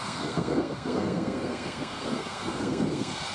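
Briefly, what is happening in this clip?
Jet engines of Airbus A320-family airliners taxiing at low thrust: a steady turbofan whine over a broad rumble.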